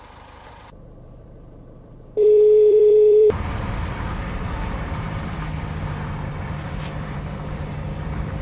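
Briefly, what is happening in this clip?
Car driving noise: a steady engine hum with tyre and road noise.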